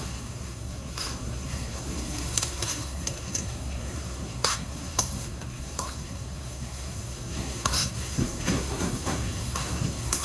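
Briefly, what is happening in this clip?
A metal spoon mixing barley bibimbap in a stainless steel bowl: the rice and vegetables being turned over, with irregular clinks and scrapes of the spoon against the bowl.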